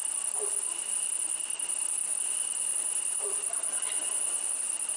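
Crickets chirring steadily, a night-time insect chorus, with two faint short lower calls about half a second and three and a half seconds in.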